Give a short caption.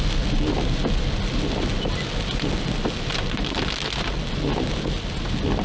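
Heavy rain on a moving car's windshield and roof, heard from inside the car.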